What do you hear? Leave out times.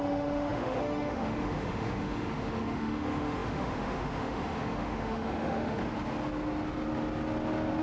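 Corvette Z06's V8 heard from inside the cabin while driving at road speed. Its note climbs slowly and drops back several times, over steady road and wind noise.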